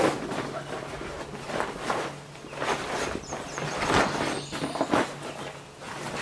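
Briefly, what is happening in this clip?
Grill cover rustling as it is pulled off and bunched up.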